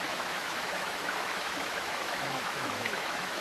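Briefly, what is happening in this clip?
Mountain stream running over rocks.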